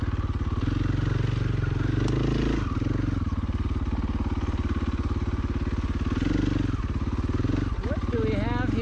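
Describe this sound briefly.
KTM dirt bike engine running under load at low, shifting revs as the bike climbs a steep, rocky trail.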